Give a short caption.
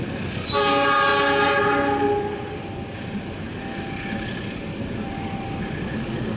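A diesel locomotive's air horn sounds four blasts, each a chord of several tones.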